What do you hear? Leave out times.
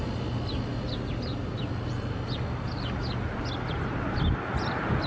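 Small birds chirping with many short, quick downward-sliding notes, over a steady low hum of street traffic.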